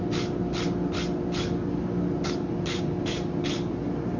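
Steel wire brush scrubbing hot forge-welding stock on the anvil in quick, even strokes, about two to three a second, with a short break in the middle; the strokes stop near the end. A steady low hum runs underneath.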